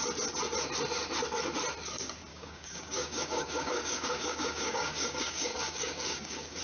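Blunt knife sawing back and forth through a flathead's flesh against a plastic cutting board: rapid rasping strokes, about four a second, with a short pause about halfway through.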